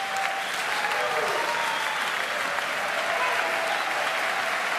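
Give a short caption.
Audience applauding with cheers and whoops.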